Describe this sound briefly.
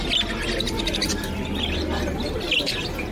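Birds chirping in the background, with a few short clicks and rustles of hands handling wires and parts.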